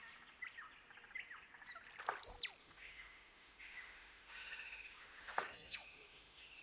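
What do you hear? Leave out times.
Male musk duck display.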